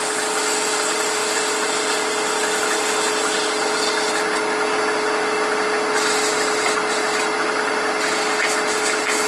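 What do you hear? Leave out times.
Wood lathe running with a steady hum while a 3/8-inch spindle gouge cuts a cove in the spinning workpiece.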